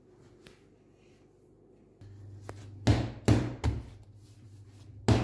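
Yeast dough being kneaded by hand on a kitchen worktop: four heavy thuds as the dough is pressed and pushed against the counter, three in quick succession about two and a half seconds in and one more near the end.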